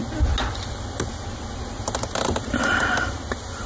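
Light handling noise: a few scattered clicks and small knocks as a telescoping inspection mirror is moved into position under a car's dashboard.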